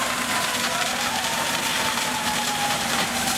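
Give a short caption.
Steady hiss at a heavily smoking building fire.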